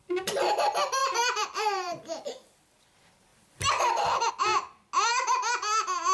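Baby laughing hard in three bursts, with short quiet pauses between them.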